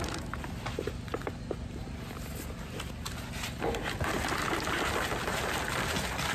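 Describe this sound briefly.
Potting soil pouring from a tipped plastic nursery pot into a plastic pot.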